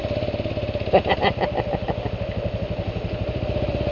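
Kawasaki KLR650's single-cylinder engine idling with a steady, fast low pulse, and a few sharp clicks and knocks about a second in.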